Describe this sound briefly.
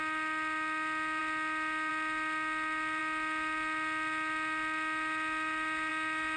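Comet RC flying wing's motor and propeller running at full throttle, carrying the weight of an onboard GoPro: a loud, steady whine that holds one pitch throughout, with wind noise beneath.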